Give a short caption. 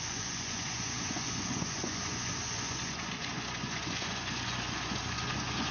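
Motor grader's diesel engine running close by as it spreads a load of rock with its blade.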